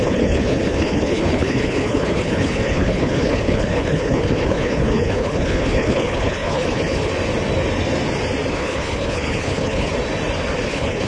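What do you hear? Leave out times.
Freight train cars rolling steadily past at close range, with a continuous loud rumble and rush of wheels on rail.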